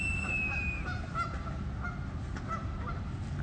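Canada geese honking at a distance: one long, high, thin call lasting about a second at the start, then several short, faint honks, over a steady background hiss.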